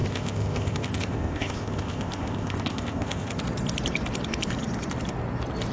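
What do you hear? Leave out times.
Mute swans and mallards dabbling at the water surface for floating pellets: scattered soft clicks and slurps of bills in the water over a steady low rumble.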